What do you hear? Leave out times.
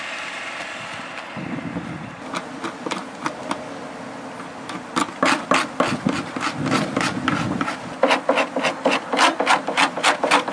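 A hand tool rubbed hard over an inked sheet pressed against a car's body, making a frottage rubbing of the car.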